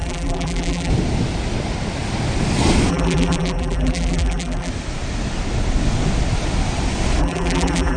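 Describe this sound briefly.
Shallow-sea surf, choppy waves breaking and washing over a sandy shore, under heavy wind rumble on the microphone.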